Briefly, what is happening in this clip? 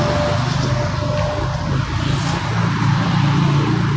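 Steady low background rumble with an even hiss, and no distinct events.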